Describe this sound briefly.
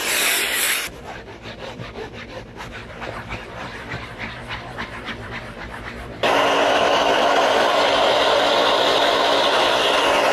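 Steam cleaner hissing while a cloth scrubs a car's fabric headliner, with uneven swells.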